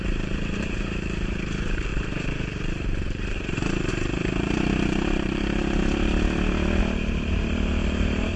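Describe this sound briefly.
Enduro dirt bike engine running on a ride.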